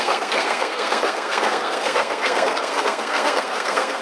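Pedal boat's paddle wheel churning the water: a continuous patter of small, irregular splashes.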